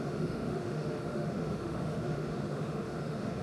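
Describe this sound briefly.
Cosori glass electric kettle heating water: a steady low rumble as the water nears the boil.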